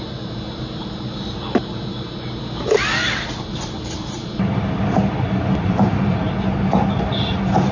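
Kitchen work sounds. A sharp click, then a single ringing clink of a utensil or dish. Partway through, a steady hum starts, with light taps about once a second.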